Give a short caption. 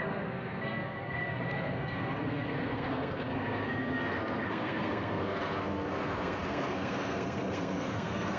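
Embraer KC-390 jet transport in flight, its twin IAE V2500 turbofan engines making a steady loud roar as it banks through a steep turn.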